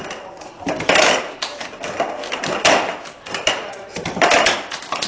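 Many cups being tapped, clapped and set down on a wooden floor in a circle cup-passing rhythm game: a clatter of clicks and knocks bunched into bursts about every second and a half.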